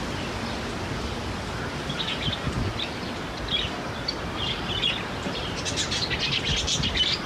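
Small birds chirping and tweeting in short high-pitched calls, sparse at first and then in a dense flurry near the end, over a faint steady background.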